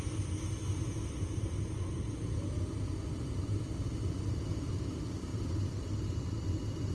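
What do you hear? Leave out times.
EP07 electric locomotive pulling a passenger train out of the station: a low rumble that grows as the train gathers speed.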